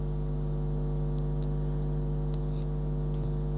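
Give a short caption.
Steady electrical mains hum with a stack of even tones, over which a few faint computer mouse clicks come now and then.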